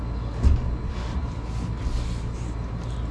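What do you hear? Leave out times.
Bumps, knocks and scrapes of a pickup's sliding rear window in its rubber seal being shifted against the opening of a fiberglass camper shell.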